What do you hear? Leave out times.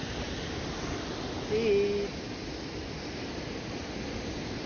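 Steady rush of water from a small waterfall spilling over a dam.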